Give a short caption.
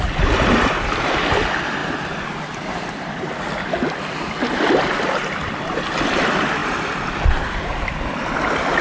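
Surf washing on a beach.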